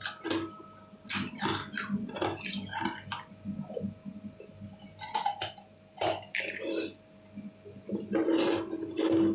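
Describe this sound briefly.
Close-up eating sounds of someone biting and chewing a green frozen ice ball: irregular wet crunches, clicks and mouth smacks, with clusters of quick chewing sounds.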